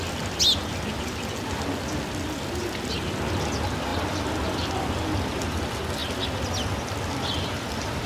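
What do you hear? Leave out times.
Small birds chirping: short high calls scattered throughout.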